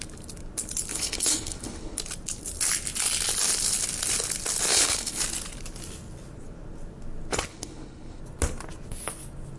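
Thin plastic crinkling and tearing as a tub of neon slime is unsealed and opened, with a sharp click about one and a half seconds in and another sharp knock near the end.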